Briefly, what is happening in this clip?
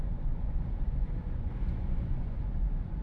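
Jeep Wrangler driving with the windows down: steady low rush of wind buffeting through the open cabin mixed with road noise.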